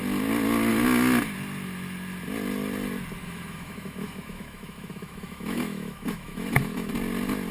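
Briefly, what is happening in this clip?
Honda CRF150 dirt bike's single-cylinder four-stroke engine running under throttle on a bumpy dirt trail, revving up and easing off, with clattering knocks from the bike over rocks and ruts.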